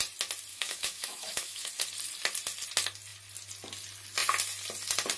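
Fresh curry leaves sizzling and crackling in hot oil in a clay pot as the tempering starts, with a cluster of louder pops about four and a half seconds in.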